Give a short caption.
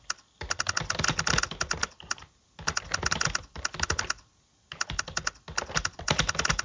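Fast touch-typing on an external Dell computer keyboard: dense runs of key clicks, broken by a few brief pauses.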